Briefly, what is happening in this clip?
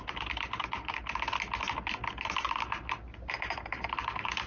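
Fast typing on a DrunkDeer G75 rapid-trigger keyboard with magnetic switches: a dense stream of key clicks with two brief pauses.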